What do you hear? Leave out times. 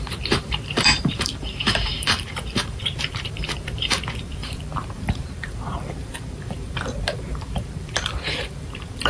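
Close-miked eating sounds: soft chewing of dumpling soup. Several sharp clicks of the wooden chopsticks and spoon against the ceramic bowl stand out through it.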